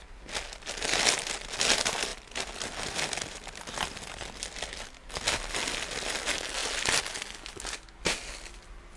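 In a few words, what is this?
plastic bag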